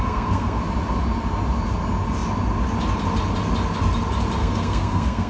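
Interior running noise of a light-rail tram car under way: a steady low rumble with a steady whine, and a run of faint light clicks and rattles around the middle.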